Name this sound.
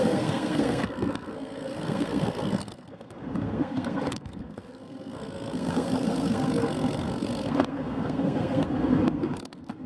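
bicycle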